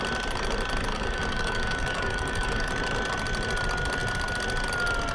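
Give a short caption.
Electric winch motor running under load, winding in a line.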